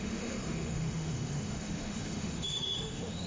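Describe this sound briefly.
Steady street traffic rumble.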